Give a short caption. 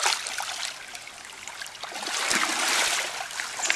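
Water splashing and sloshing as two hippos spar with open jaws.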